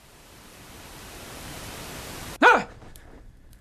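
A steady hiss swelling louder over about two and a half seconds, cut off by a single short, loud cry.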